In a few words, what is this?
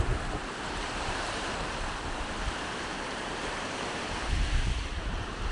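wind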